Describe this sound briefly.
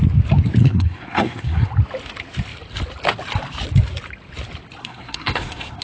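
Handling noise in a small wooden boat.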